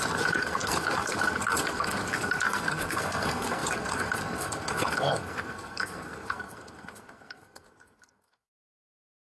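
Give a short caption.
Hail and heavy rain pelting the vehicle, heard from inside: a dense, irregular patter of hard impacts over a steady hiss.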